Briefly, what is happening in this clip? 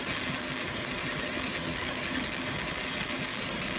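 Fiber laser marking machine cutting a filigree pendant out of brass sheet.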